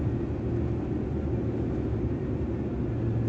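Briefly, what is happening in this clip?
Steady low drone of tyres and engine heard inside a pickup truck's cab while cruising on the highway.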